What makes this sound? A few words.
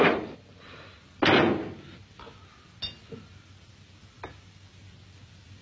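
crash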